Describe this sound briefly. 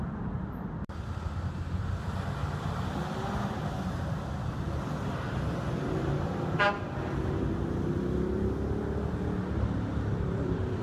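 Steady road traffic from a busy multi-lane avenue below.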